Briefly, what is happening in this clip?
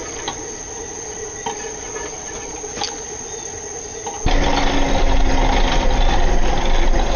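Crickets or other insects chirping steadily in the background while hot square steel bar is twisted in a bench vise with blacksmith tongs.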